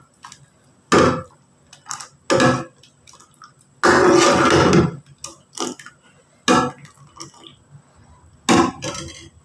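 Metal ladle stirring agar agar in water in a small metal saucepan, scraping and knocking against the pan in about seven short strokes, with one longer scrape near the middle.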